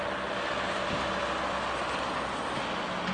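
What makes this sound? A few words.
traffic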